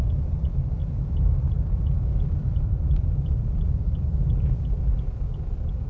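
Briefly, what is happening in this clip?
Steady low rumble of a car's engine and tyres heard inside the moving car's cabin.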